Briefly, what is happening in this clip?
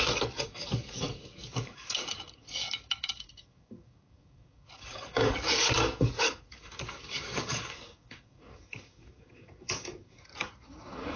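Nidec brushless oven fan.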